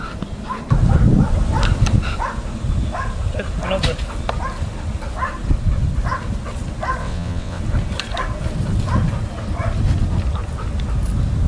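A Belgian Malinois-type dog whining in short, high yelps again and again, over a low rumble that starts about half a second in.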